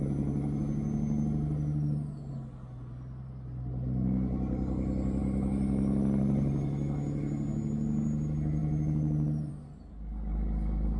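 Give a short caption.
Kenworth W900 semi-truck's diesel engine pulling up through the gears. The engine climbs in pitch.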